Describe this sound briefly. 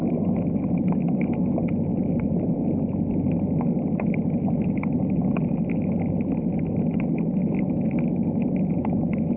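Underwater ambience picked up by a camera in its waterproof housing: a steady hiss with many scattered sharp clicks.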